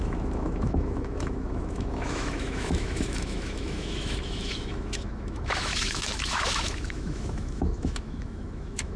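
Fishing kayak moving slowly on the water with a steady low hum, scattered clicks and knocks, and a few brief hissing rushes, the clearest about six seconds in.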